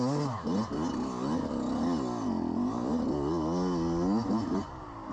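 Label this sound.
dirt bike engine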